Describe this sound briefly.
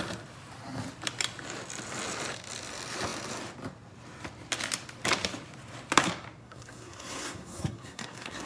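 Inflatable plastic air-column packaging rustling and scraping against a cardboard box as it is worked out, with many small clicks and taps and one sharper knock late on.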